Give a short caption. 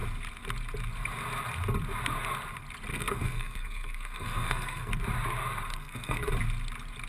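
Single racing shell being sculled at a steady low rate of about 17-18 strokes a minute: water running along the hull.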